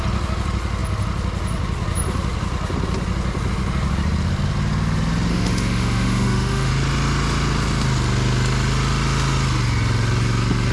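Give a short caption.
Quad (ATV) engine working on a steep forest slope.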